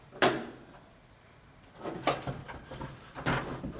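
A sharp knock about half a second in, then two clusters of softer knocks and rattles around the middle and near the end: handling noise from work on the framing.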